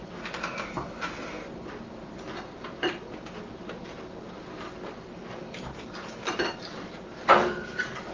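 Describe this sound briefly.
Close-miked eating sounds: scattered small clicks of chewing and lip smacking, with occasional taps of chopsticks and a spoon on ceramic bowls.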